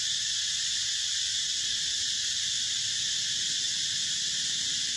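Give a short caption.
Steady insect chorus in the forest, a continuous high-pitched drone with no breaks.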